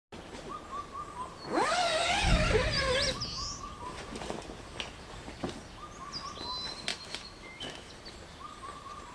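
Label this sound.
bird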